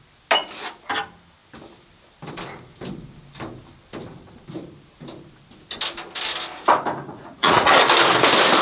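Sharp metal knocks and clanks, roughly one every half second, as a bar works loose the steel drop side of a Tatra truck's flatbed. Near the end comes a loud metal crash and clatter lasting over a second: the side panel dropping down.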